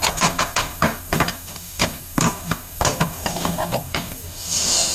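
Light, irregular clicks and taps, about a dozen, as small plastic Littlest Pet Shop figures are handled and knocked against a plastic toy playset, followed by a soft breathy hiss near the end.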